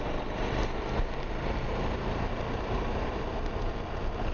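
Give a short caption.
Motorcycle running at road speed, its engine under heavy wind rush.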